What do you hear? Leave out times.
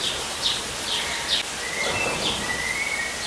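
Small birds chirping.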